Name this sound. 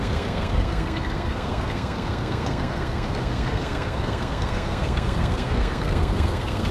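running water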